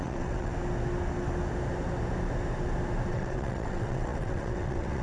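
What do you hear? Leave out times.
Steady hum and rush of a Metro-North electric train car standing at the platform, its onboard equipment running, with a constant mid-pitched tone over a low rumble.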